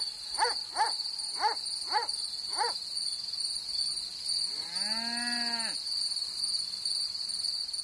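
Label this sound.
cricket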